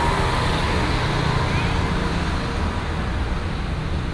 Ln., Chikan S. Rd., Ziguan Dist., Kaohsiung City - At the intersection
At the intersection, Traffic sound, Construction sound, Bird sound
Binaural recordings, Sony PCM D100+ Soundman OKM II